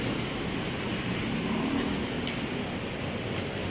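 Steady road traffic noise from a busy city street below: a continuous rush and hum of passing cars and motorcycles.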